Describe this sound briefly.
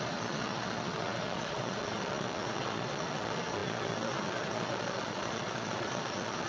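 Steady rushing machinery noise of a running sawdust-fired biomass steam boiler plant, growing gradually louder.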